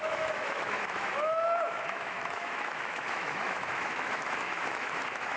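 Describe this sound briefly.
Theatre audience applauding steadily.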